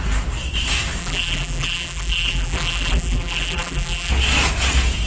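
Light handling noise from a new sneaker being turned over its tissue paper in the box. Under it runs a faint high chirp about twice a second and a low hum.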